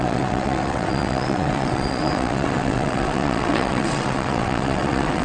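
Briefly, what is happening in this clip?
Large mining haul truck running as it lowers its empty dump body and drives off, over steady heavy-plant noise.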